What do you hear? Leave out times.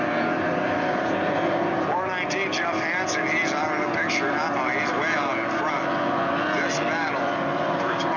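Outboard engines of several SST 60 tunnel racing boats running at racing speed, a steady multi-engine drone whose pitch rises and falls as the boats pass.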